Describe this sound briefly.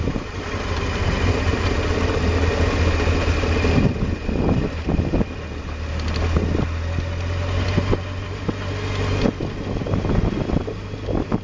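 Honda CBR600 F3's inline-four engine running as the motorcycle is ridden, under heavy wind buffeting on the helmet-mounted microphone.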